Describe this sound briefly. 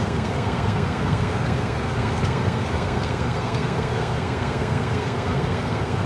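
Steady rain falling.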